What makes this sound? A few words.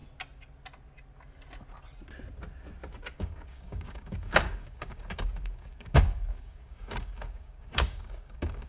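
dash trim clips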